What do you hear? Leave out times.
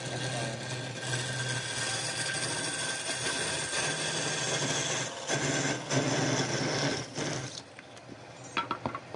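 Electric motor of a homemade wood lathe running steadily as it spins a palm log.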